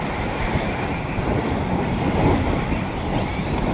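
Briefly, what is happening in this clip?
Wind buffeting the microphone in a steady low rumble, with the faint whir of electric 1/8-scale RC buggies racing underneath.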